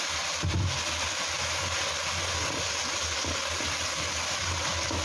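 Water sizzling and bubbling in a hot wok of browned pork ribs, onion, garlic and ginger, just after a small splash of water has gone in, as a spatula stirs it.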